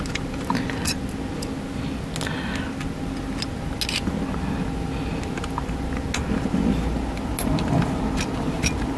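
Light clicks and ticks of small metal parts being handled in the cassette mechanism of an Alpine 5313 tape deck, with two sharper clicks about a second apart past the middle.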